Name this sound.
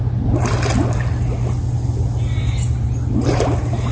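air bubbles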